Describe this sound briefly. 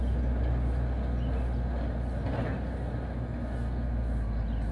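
An engine running close by with a fast, even pulse.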